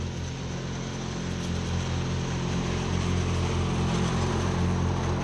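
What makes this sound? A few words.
lawn mower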